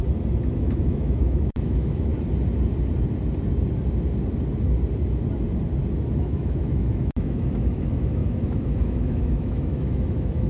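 Jet airliner cabin noise during descent, heard from a window seat beside the engine: a steady, deep rumble of engine and airflow with a faint steady hum. The sound cuts out for an instant twice.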